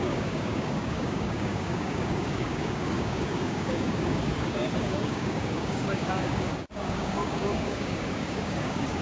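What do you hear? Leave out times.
Steady rush of the Niagara River's Whirlpool Rapids, white water tumbling over rocks in the gorge, with a brief dropout late on.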